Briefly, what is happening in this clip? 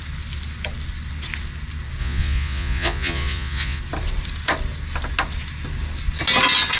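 Metal hand tools clinking and scraping on steel suspension parts as needle-nose pliers work a bent cotter pin out of a tie rod end's castle nut.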